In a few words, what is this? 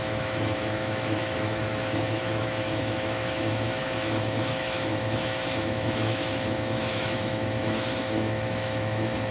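pressure washer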